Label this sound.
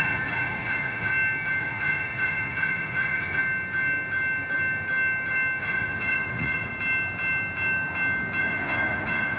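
crossing bell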